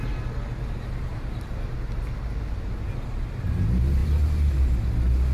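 Low, steady outdoor rumble, like distant city traffic, that swells louder about three and a half seconds in.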